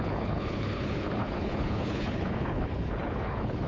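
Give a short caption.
Yamaha XSR125's single-cylinder four-stroke engine running while the bike is ridden, with heavy wind noise on the microphone.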